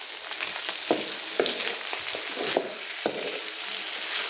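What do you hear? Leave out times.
Chicken pieces in spice paste sizzling as they fry in a kadai. A steel spoon stirs them, with repeated short scrapes and knocks against the pan.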